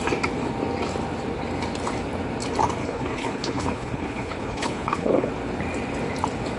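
A person quietly chewing a bite of a hamburger on sliced bread, with a few short, soft wet mouth clicks scattered through.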